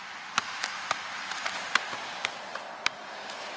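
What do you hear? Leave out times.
Soccer ball being juggled.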